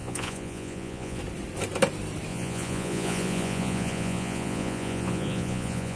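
A few sharp metal clinks and knocks as a disc-brake caliper and its parts are handled with tools. Under them runs a steady low hum of a vehicle engine, growing a little louder midway.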